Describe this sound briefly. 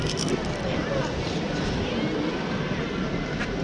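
Steady rumble of air and motion on a neck-mounted GoPro's microphone while ice skating, with skate blades scraping the ice, scattered sharp clicks and the murmur of other skaters' voices.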